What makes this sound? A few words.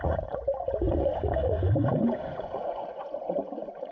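water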